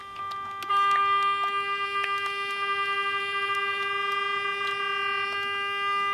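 A horn sounding in one long, unbroken blast on a single steady pitch with strong overtones, getting louder about half a second in. Scattered sharp clicks sound over it.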